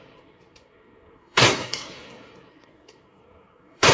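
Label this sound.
rifle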